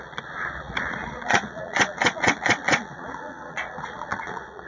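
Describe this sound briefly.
Airsoft guns firing.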